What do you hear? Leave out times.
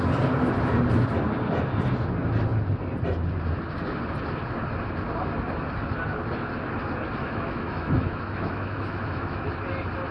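Cabin noise inside a moving bus.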